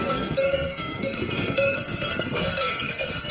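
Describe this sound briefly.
Many cowbells on a herd of cows ringing together as the cows walk, a continuous jangle of several bell pitches at once.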